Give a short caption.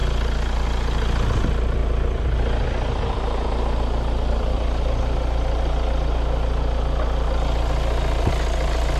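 Hyundai Tucson 2.0 CRDi four-cylinder diesel engine idling steadily, heard up close from the open engine bay.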